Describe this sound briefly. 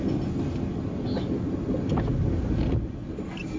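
Freight train covered hopper cars rolling past close by: a continuous rumble of steel wheels on rail, with clicks as the wheels cross rail joints.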